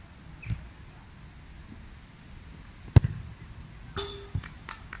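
A football kicked hard: one sharp thud about three seconds in, followed by a few lighter knocks.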